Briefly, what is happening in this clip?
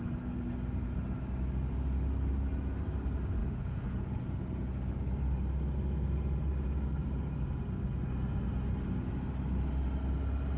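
Engine and road rumble of a moving vehicle heard from inside the cabin.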